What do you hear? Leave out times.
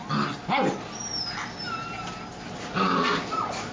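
Poodle puppies yipping and barking in play: several short yips.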